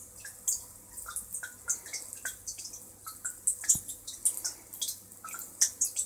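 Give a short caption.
Aquarium water dripping and bubbling.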